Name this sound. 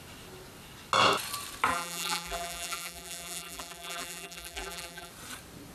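stirring pan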